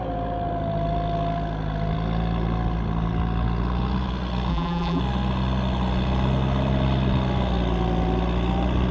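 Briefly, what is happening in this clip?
Kubota M9540 tractor's four-cylinder diesel engine running steadily, with a wavering whine over it, growing slightly louder.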